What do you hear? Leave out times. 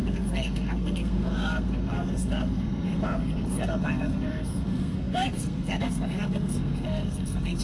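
Steady low rumble of road and engine noise inside a moving car's cabin, with a woman's voice talking over it throughout.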